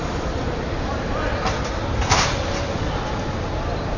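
Ambience of a large indoor arena after the game: a steady hum of distant, indistinct voices across the hall, with one brief louder noisy burst a little after two seconds in.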